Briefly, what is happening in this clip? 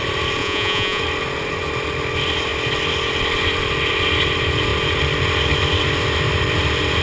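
Go-kart engine running at speed on track, heard from on board the kart.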